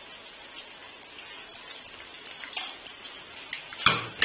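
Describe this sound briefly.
Raw-mince beef kebab patties shallow-frying in hot oil in a frying pan: a steady light sizzle with scattered small crackles.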